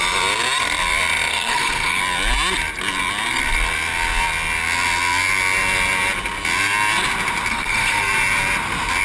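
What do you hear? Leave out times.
Honda CRF250X single-cylinder four-stroke dirt bike engine, heard from on the bike, revving up and down again and again as it accelerates and shifts along a dirt track.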